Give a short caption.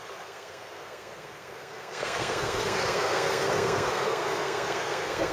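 Rushing noise of wind and surf.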